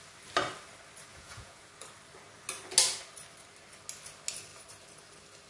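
Silicone spatula scraping garlic-ginger paste out of a small bowl into a pan of onions frying in oil, over a faint sizzle. A few light taps and clinks, the loudest about two and a half seconds in.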